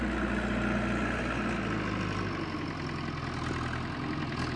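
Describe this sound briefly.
Diesel engines of a JCB 3DX backhoe loader and a tractor running, the engine speed stepping up and down several times as the loader scoops and lifts sand.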